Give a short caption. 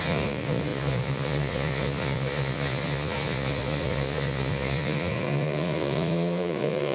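383 small-block Chevy stroker V8 with a hydraulic roller cam and Holley carburetor running on an engine dyno. It idles.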